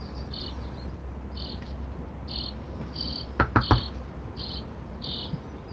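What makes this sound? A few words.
chirping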